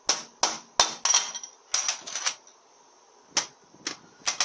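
About fifteen sharp metal knocks and clicks in irregular clusters as the regulator valve and its parts are tapped and worked out of the bore of an aluminium automatic-transmission valve body (Mazda FN4AEL / Ford 4F27E).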